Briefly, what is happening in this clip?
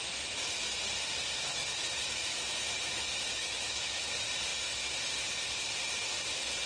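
Steady noise of a glassblowing furnace's gas burners and air blowers: an even rushing sound with a faint high whine held over it.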